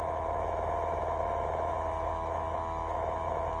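Steady low hum of an idling semi-truck, heard inside the cab as a pulsing drone with a few steady higher tones over it.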